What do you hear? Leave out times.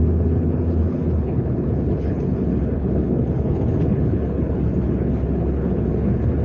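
Steady low rumble of engine and road noise from a moving vehicle cruising along a paved road.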